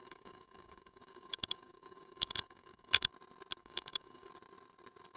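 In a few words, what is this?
plastic parts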